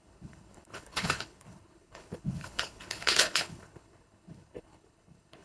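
Dried peel-off face mask crackling and rustling as it is pulled off the skin and handled, in two short bursts about one and two and a half seconds in, with a few small clicks between.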